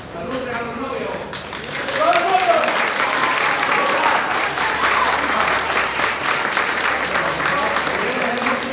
Sevilla, Provinz Sevilla, Spanien - Sevilla - Ayuntamiento de Sevilla - wedding in uniform
At the Ayuntamiento de Sevilla in the evening at the white night. A wedding in uniform - soldiers building a line with swords salut for a couple. The wedding crowd taking pictures and applaud.
international city sounds - topographic field recordings and social ambiences